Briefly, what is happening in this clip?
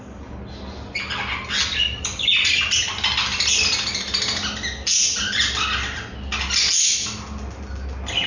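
Budgerigars chattering.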